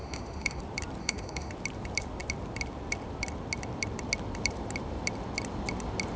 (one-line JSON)
{"title": "Prague, under Most Legií - drain pipe dripping", "date": "2012-10-04 12:05:00", "description": "water drips from a drain pipe onto a pebble stone. recorded during the Sounds of Europe Radio Spaces workshop.", "latitude": "50.08", "longitude": "14.41", "altitude": "191", "timezone": "Europe/Prague"}